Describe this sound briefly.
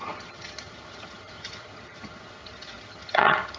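A few faint clicks of a fork prying baked pastry cups out of a metal cupcake-style mould.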